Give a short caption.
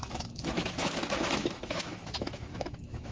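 Paper food wrappers and a cardboard takeout box being handled and opened close by: a run of irregular crinkles and crackles.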